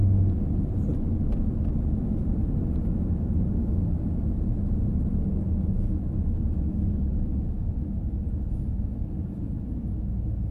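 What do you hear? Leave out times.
Pickup truck driving slowly, heard from inside the cab with the passenger window down: a steady low engine and road rumble.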